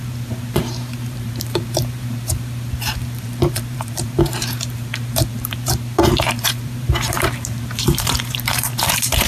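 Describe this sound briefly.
Fingers poking, pressing and kneading soft glossy slime, making irregular sharp sticky clicks and crackles.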